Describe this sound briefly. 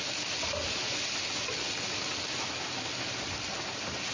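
Shredded cabbage, carrot, onion and capsicum sizzling in hot oil in a non-stick kadai as they are lightly sautéed and stirred with a plastic spatula: a steady high hiss, with a few short knocks of the spatula against the pan.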